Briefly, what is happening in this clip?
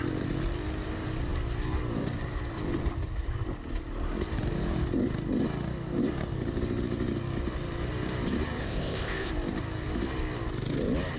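Dirt bike engine heard from on the bike itself, its revs rising and falling constantly as the rider works it along a rough, technical trail.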